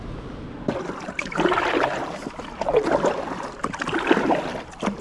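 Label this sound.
kayak paddle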